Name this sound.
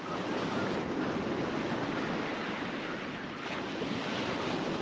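ocean waves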